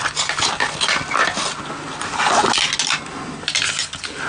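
Small hard plastic and metal kit accessories being handled, giving a few irregular clacks and rattles, the loudest a little past halfway.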